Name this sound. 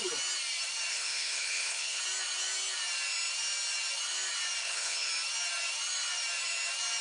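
rotary drill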